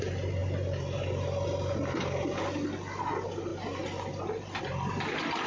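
JCB 3DX backhoe loader's diesel engine running with a steady low hum while the backhoe bucket digs through a pile of broken stone and earth, rocks and soil scraping and rattling. There is a sharp knock about one and a half seconds in and a louder clatter of stone near the end.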